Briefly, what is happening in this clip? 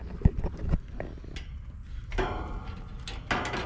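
Hands handling wiring inside an outdoor air-conditioner condenser cabinet.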